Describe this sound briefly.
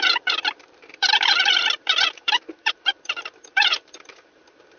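Tennis string being woven over and under a racquet's main strings and drawn through, sliding against them in irregular bursts of friction, some with a squeak.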